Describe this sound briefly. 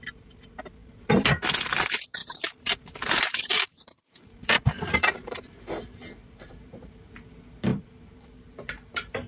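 Loose steel bolts, washers and nuts clinking and jangling while steel TV-mount brackets and tubes knock against a wooden workbench during hand assembly, with some crinkling of the plastic hardware bag.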